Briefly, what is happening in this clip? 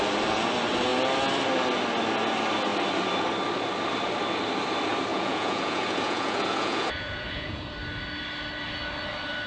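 Turbofan engines of a Boeing KC-46A Pegasus tanker running as it taxis, a whine over a steady rush.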